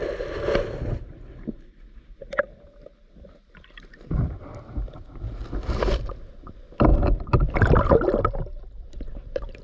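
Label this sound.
water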